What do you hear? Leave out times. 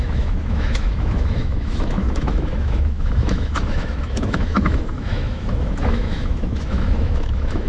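Wind rumbling over the microphone of a camera carried on a mountain bike riding a trail, with frequent small clicks and rattles as the bike goes over bumps.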